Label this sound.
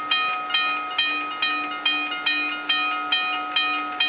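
level crossing bell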